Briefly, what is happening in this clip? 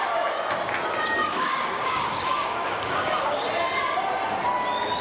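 Basketball dribbled on a hardwood gym floor during play, with the crowd's voices and shouts carrying through the gymnasium.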